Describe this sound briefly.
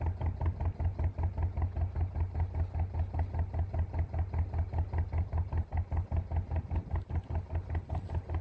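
Ruston 2YD two-cylinder diesel engine of a narrowboat running under way, a steady rhythmic chugging beat.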